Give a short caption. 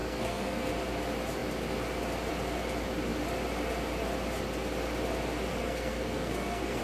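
Océ Colorado 1650 UVgel wide-format printer running while printing: a steady machine hum of fans and motors with a constant mid-pitched tone.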